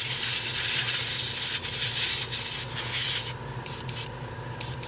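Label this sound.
airbrush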